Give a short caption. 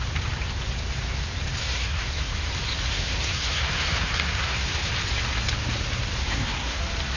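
Wind gusting through foliage.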